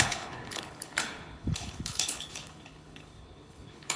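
A door being opened and passed through: a sharp click from the latch about a quarter second in, then several lighter clicks and knocks over the next two seconds.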